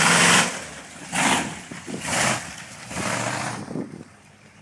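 Dodge Ramcharger's engine revving hard in four bursts about a second apart as the truck climbs a snowy dirt trail, then fading near the end.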